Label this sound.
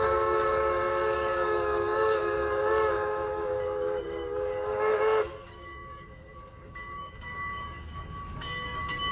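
steam locomotive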